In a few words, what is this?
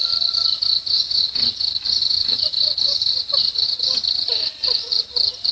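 insect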